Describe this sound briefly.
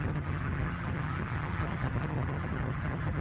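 2010 Corolla XRS's 2.4-litre four-cylinder heard at the Borla exhaust tip while driving.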